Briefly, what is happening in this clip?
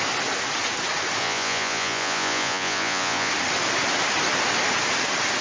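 Steady rain falling on a grassy field and trees: a dense, even hiss that swells and eases a little.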